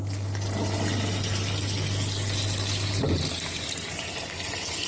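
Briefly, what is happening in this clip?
Twin-tub washing machine draining its dirty wash water, a steady sound of running water.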